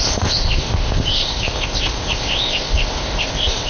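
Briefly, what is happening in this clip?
Songbirds chirping and singing, with many short high calls and quick trills overlapping.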